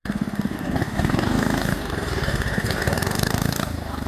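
A mini bike's small single-cylinder engine running, its pitch rising and falling as the throttle is worked. It cuts in suddenly just after the start.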